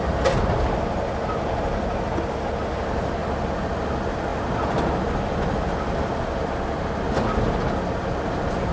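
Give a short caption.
A 1949 GMC pickup's 228 cubic inch inline six running under way, with road noise and the old truck's body rattles, and a few short knocks.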